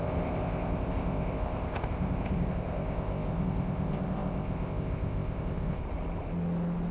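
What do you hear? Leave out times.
A ship's engines drone steadily at one low pitch, under a loud rush of wind and sea.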